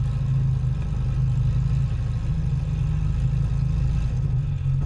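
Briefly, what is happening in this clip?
Light bush plane's piston engine and propeller running steadily through a low approach and landing rollout, heard close up from a camera under the wing.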